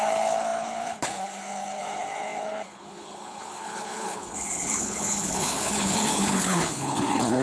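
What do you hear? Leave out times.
Rally cars driven hard through mountain hairpins, among them a Škoda Fabia R5: engines revving up and dropping through gear changes, with sharp cracks and tyre squeal in the loudest stretches.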